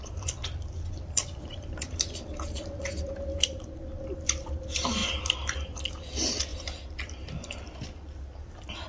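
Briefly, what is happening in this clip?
Two people chewing and eating rice and curry with their hands, close to the microphone: many short irregular mouth clicks and smacks over a steady low hum.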